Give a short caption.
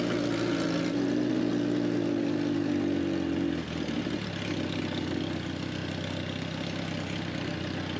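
Motorcycle engine running under way off-road, its revs climbing and falling several times.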